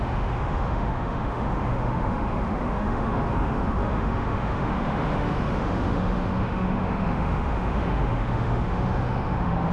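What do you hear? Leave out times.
City street traffic heard from a moving bicycle: motor vehicles running by with a steady rumble of engines and tyres.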